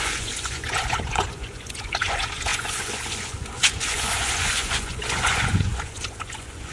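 A hand splashing and sloshing in shallow muddy water and rustling through wet rice straw, in irregular bursts, with one sharp snap about four seconds in.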